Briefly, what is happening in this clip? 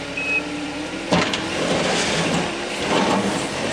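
Compact Caterpillar wheel loader's diesel engine running under work.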